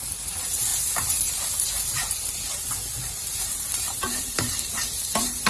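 Onions and spices sizzling in hot oil in a nonstick frying pan while a plastic spoon stirs them, scraping against the pan. The scrapes come about once a second at first, then closer together in the last two seconds.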